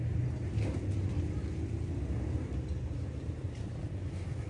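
Outdoor market ambience: a steady low rumble with faint voices of people in the background.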